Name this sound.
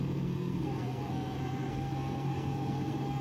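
tow truck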